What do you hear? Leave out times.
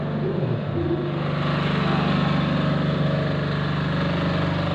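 Small 5000-watt diesel generator set running steadily at constant speed.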